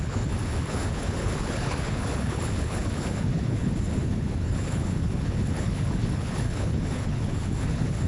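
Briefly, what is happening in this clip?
Wind rushing over the microphone of an action camera mounted on the outside of a moving car, together with tyre and road noise: a loud, steady rumble that never lets up, with a faint high whine.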